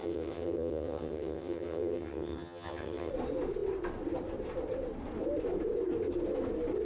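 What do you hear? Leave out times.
Domestic pigeons cooing, several calls overlapping without a break.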